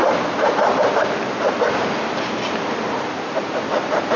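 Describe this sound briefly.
Fine paintbrush stroking acrylic paint onto canvas.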